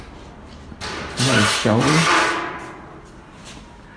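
A steel tray scraping against a blue metal mobile tray rack as it is handled. The rubbing noise comes in about a second in and fades out over the next second and a half.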